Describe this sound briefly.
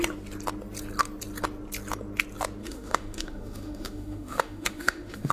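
Close-up crunchy chewing of fried silk moths: a string of irregular crisp cracks and crunches as they are bitten and chewed. A steady low hum runs underneath.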